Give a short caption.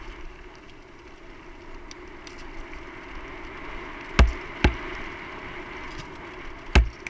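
Mountain bike ridden fast on a dirt forest trail, heard from a camera mounted on the bike.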